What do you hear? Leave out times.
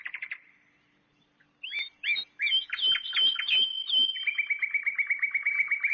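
Birdsong as a looped background track: runs of rapid, evenly repeated chirps and trills at changing pitches, broken by short silences.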